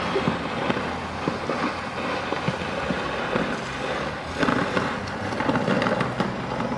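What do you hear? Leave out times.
Old dump truck's engine running steadily.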